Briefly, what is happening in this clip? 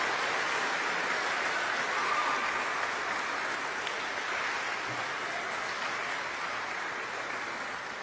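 Audience applauding.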